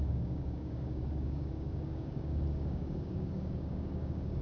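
Heavily loaded semi truck running down a steep grade, heard from inside the cab: a steady low engine drone and road rumble.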